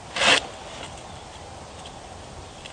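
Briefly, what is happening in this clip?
Small folding handsaw cutting through a wooden pole in short, separate rasping strokes.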